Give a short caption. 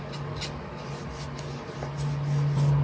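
Paintbrush stroking paint onto a flat wooden cutout: faint, soft brushing strokes.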